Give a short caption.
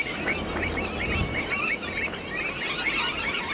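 Many pied avocets calling together: a dense chatter of short notes repeated rapidly and overlapping.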